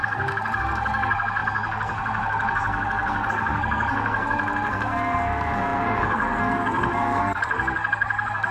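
Police car siren in a rapid warble, briefly switching to a pattern of steadier separate tones partway through, then stopping abruptly near the end.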